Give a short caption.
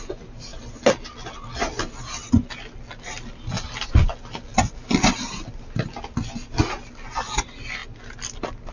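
Cardboard trading-card boxes being handled and set down on a table: scattered knocks and taps, with short rustles in between.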